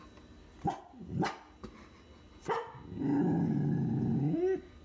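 A dog barking at the glass door: three sharp barks, then a longer drawn-out call that rises in pitch at its end.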